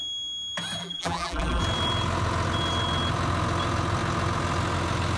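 Caterpillar D5 dozer's diesel engine starting. A high steady buzz sounds for about a second, then the engine catches about one and a half seconds in and settles into a steady idle, with two short high beeps just after it starts.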